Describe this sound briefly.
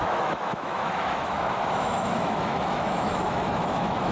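Steady road and wind noise inside a moving car on a highway.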